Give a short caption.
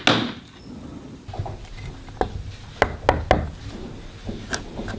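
Wooden mallet striking a chisel into a pine block: separate sharp knocks, some in quick runs of four or five.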